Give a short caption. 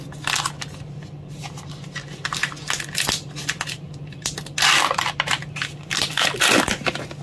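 Baseball cards being handled and flipped through by hand.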